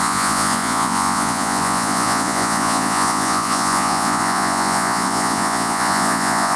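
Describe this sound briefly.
Twin turboprop engines of a Let L-410 taxiing at close range: a steady, loud propeller and turbine noise.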